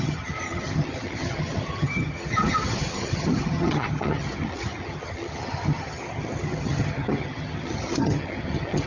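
Loose dry casting sand pouring out of a tipped steel drum into a steel box, a steady rushing hiss as the lost-foam flask is emptied. A few knocks of the metal drum, the loudest twice near the end as it is handled.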